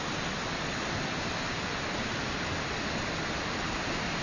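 Steady rushing of running water: an even hiss with no distinct events.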